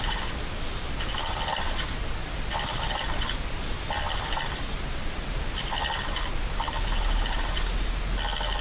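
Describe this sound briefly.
A small DC motor's bare shaft drives the rim of a thin plastic turntable platter by friction, over a steady low hum.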